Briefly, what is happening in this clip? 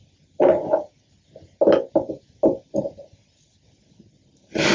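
A man's short wordless vocal sounds, several in a row.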